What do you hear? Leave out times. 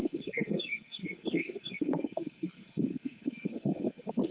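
Outdoor ambience with birds chirping, broken by loud, irregular low rustling and knocking sounds in two stretches.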